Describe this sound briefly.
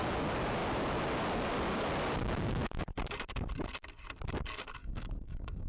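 Model rocket's onboard camera microphone overloaded by a steady, loud rush of noise from the Estes C6-3 motor's thrust and the airflow over the body during boost and coast.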